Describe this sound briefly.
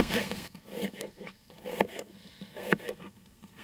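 A knife dicing an apple on a cutting board: about a dozen irregular, sharp knocks as the blade cuts through and strikes the board.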